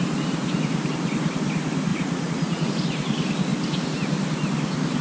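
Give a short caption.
Lakeside ambience: birds chirping faintly here and there.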